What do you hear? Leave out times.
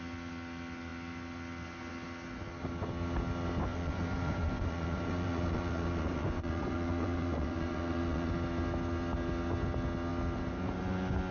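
Small motorboat's engine running under way, with wind on the microphone.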